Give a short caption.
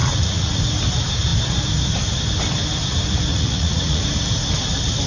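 A steady, high-pitched chorus of insects, with a low rumble underneath and a few faint clicks.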